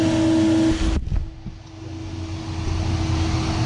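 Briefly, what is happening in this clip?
Vacuum seeder running, its blower giving a steady, loud machine hum with a held tone while seeds drop through the tubes into a plug tray.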